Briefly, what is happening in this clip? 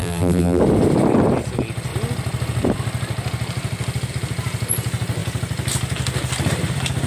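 Small motorcycle engine running at low road speed with an even pulsing beat.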